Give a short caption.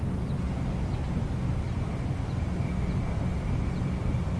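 Steady low outdoor rumble on the river.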